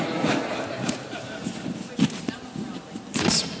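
Rustling and handling noise of a clip-on microphone being fixed back onto clothing, with small clicks and one sharp knock near the end.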